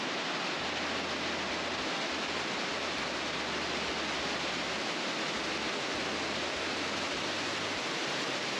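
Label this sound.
river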